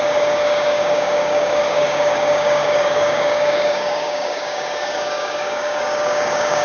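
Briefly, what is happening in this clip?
Electric hair dryer running continuously: an even rushing blow of air with a steady motor whine, the loudness wavering a little.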